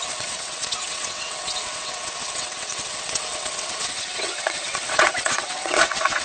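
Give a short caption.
Kitchen knife cutting peeled taro into fry strips on a plastic cutting board.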